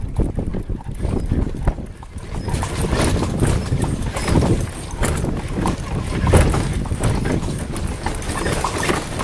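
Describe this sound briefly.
Hooves of a horse pulling a cart clip-clopping on a dirt lane, over a steady low rumble.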